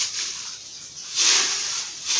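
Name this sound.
broom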